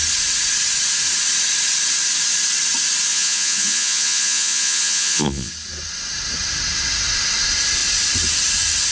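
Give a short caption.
Vacuum brake bleeder hissing steadily as it draws brake fluid and air out of a new brake caliper through a hose on the bleeder valve.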